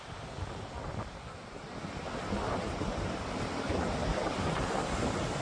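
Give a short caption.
Single-engine propeller airplane flying past.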